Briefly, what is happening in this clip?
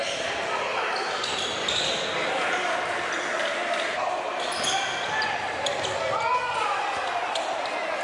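Live basketball game sound in a gymnasium: a basketball dribbling on the hardwood court amid crowd chatter and players' voices, echoing in the large hall.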